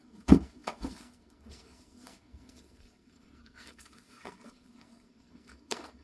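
Handling noises as a cardboard box is picked up from a pile of household things and carried off: a sharp knock about half a second in, a few lighter knocks and rustles just after, and two more knocks near the end, over a faint low hum.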